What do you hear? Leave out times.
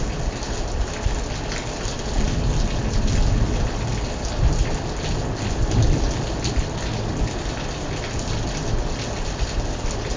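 Steady rain falling, with many small drops ticking close to the microphone.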